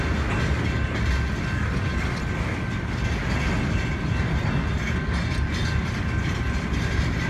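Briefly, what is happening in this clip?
CSX freight train cars rolling steadily past: a rumble of wheels on rail with clicks over the rail joints and a thin, steady high wheel squeal.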